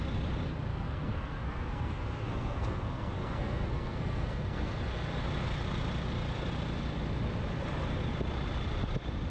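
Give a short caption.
Steady road and engine noise of a moving vehicle.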